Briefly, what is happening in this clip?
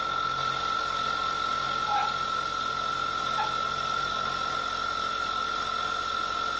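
Milling machine spindle running with an end mill cutting a metal plate: a steady high-pitched whine over the grinding noise of the cut.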